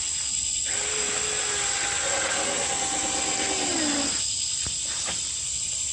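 Steady high-pitched drone of insects. From about half a second in, a faint pitched hum joins it, then drops in pitch and fades about three and a half seconds in.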